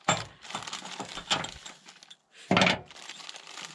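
Small plastic bags of hardware and tools being handled and set down on the truck bed: plastic crinkling and small metal pieces clinking. The sounds come in a few short bursts, the loudest about three seconds in.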